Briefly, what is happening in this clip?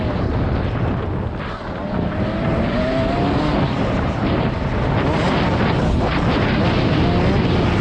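Motocross bike engine heard from a helmet camera, its note rising and falling as the rider works the throttle, under heavy rushing wind noise on the microphone.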